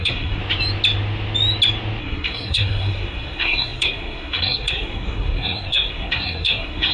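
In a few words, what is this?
bird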